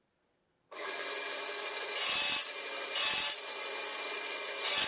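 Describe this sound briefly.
Bandsaw blade cutting through a metal hard-drive platter.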